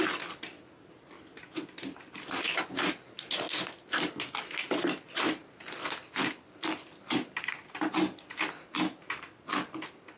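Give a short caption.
Orange slime with small beads squeezed, folded and stretched by hand, giving irregular wet, sticky clicks and crackles.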